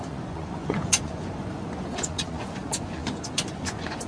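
A boat's motor runs with a steady low drone, with irregular light clicks and taps scattered through it.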